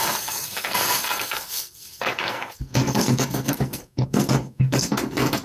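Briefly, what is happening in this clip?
Wooden rolling pin knocking and crushing hazelnut kernels on a wooden table.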